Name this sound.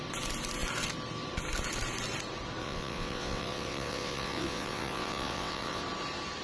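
welding arc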